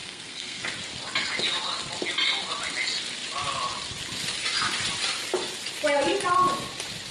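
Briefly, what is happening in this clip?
Meat sizzling on an electric tabletop grill pan, a steady frying hiss, with light clicks and scrapes of chopsticks turning the pieces.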